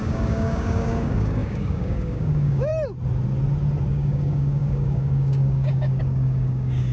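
Car engine running at a steady speed, its pitch dropping to a lower steady note after a cut about two seconds in, where it is heard from inside the cabin. A short chirp that rises and falls is heard just after the cut.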